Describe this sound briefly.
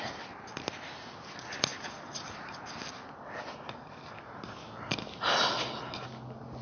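Rustling and scraping handling noise with scattered sharp clicks, from clothing and the phone or earphone mic rubbing as the wearer walks.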